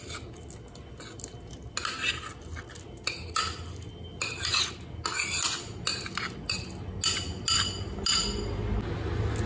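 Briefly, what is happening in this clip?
Metal spoon clinking and scraping against a ceramic bowl and a nonstick frying pan as thick corn batter is scooped out and spread.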